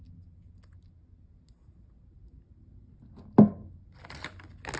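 A rubber figural bag clip set down on a tabletop with a single sharp knock about three seconds in, followed by two short crinkles of a foil blind bag being moved.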